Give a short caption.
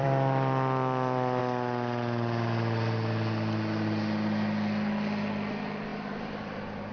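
Small single-engine floatplane flying low overhead, its propeller engine droning.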